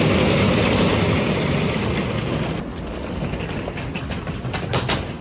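Hard-shell suitcase wheels rolling over paving, a dense rattling rumble. It fades about two and a half seconds in, and a few sharp clicks follow near the end.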